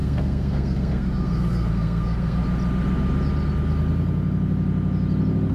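A 4WD's engine running steadily at low revs, its note rising a little about three and a half seconds in and falling back near the end as the recovery strap between the vehicles is let slack.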